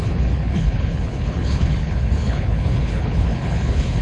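Covered grain hopper cars of a freight train loaded with canola rolling past: a steady low rumble of steel wheels on the rails.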